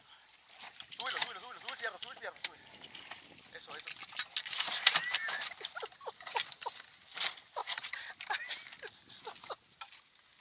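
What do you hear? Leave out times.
Indistinct voices talking and calling out, with scattered short clicks and knocks.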